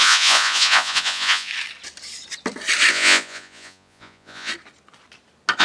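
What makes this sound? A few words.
seed packets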